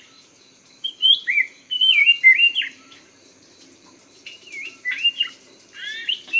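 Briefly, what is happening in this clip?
Chestnut-capped laughingthrush (poksay mandarin) singing.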